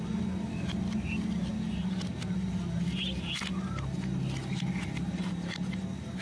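Hard plastic toy helicopter parts clicking and tapping against each other and a wooden tabletop as they are handled, a few sharp clicks, the clearest about three and a half seconds in and again near the end, over a steady low hum.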